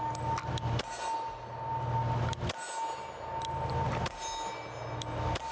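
A 1911 pistol chambered in .45 ACP firing single shots at a slow, even pace: four heavy shots about a second and a half apart, with lighter sharp cracks between them.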